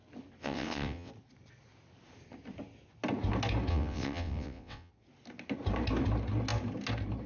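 Royal Enfield Bullet single-cylinder engine being started: a short burst about a second in, then the engine catches about three seconds in, falters briefly near five seconds, and settles into its steady low 'dug dug' thump at idle.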